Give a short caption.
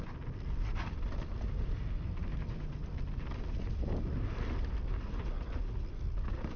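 Wind buffeting the microphone of a camera on a mountain bike riding fast down dirt singletrack: a steady deep rumble, with the knobby tyres on dirt and the bike's chain and parts rattling over bumps, and now and then a sharper knock.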